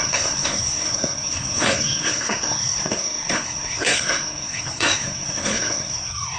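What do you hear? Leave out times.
Insects chirring outdoors, a steady high-pitched drone.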